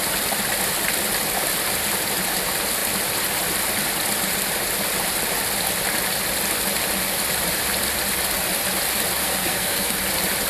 Tianfu Rd., Sanxia Dist. - The sound of water
The sound of water
Sony PCM D50